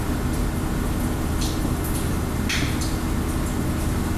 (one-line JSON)
{"title": "Martin Buber St, Jerusalem - A Shelter at Bezalel Academy of Arts and Design", "date": "2019-03-25 14:50:00", "description": "A Shelter at Bezalel Academy of Arts and Design.\nRoom tone, some quiet sounds.", "latitude": "31.79", "longitude": "35.25", "altitude": "805", "timezone": "Asia/Jerusalem"}